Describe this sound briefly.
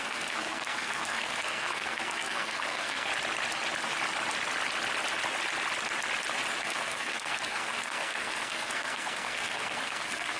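Large pan of grated carrots and milk boiling hard for carrot halwa: a steady rush of bubbling with many small pops.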